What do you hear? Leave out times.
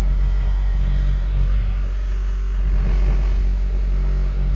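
Double-decker bus engine running steadily, heard from inside the bus as a constant low hum.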